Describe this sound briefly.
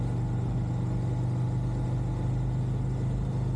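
Motorcycle engine running steadily while riding, its low drone shifting a few times and its pitch rising slowly in stretches as the bike picks up speed.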